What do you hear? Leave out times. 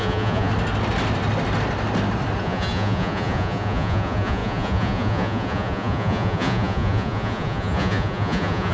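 Diesel locomotive engine running with a low steady hum as the locomotive rolls slowly past, over the rolling clatter of a freight train's cars going by on the next track. Now and then a wheel clicks sharply over a rail joint.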